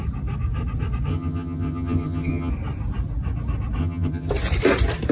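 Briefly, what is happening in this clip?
Cane Corso panting rapidly in quick, even breaths.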